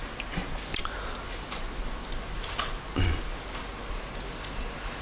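A few faint clicks of a computer mouse, the sharpest about a second in.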